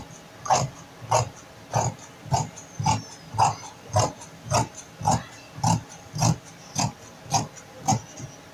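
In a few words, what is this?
scissors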